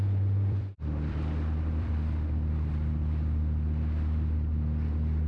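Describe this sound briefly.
Motorboat engine running steadily under way, with wind on the microphone and water noise.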